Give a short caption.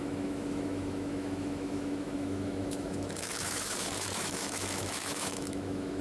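Steady electrical hum of a supermarket's machinery.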